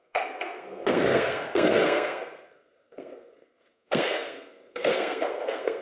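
Books pulled from a bookshelf and thrown down onto the floor, landing as about five sudden crashes, each trailing off over roughly a second.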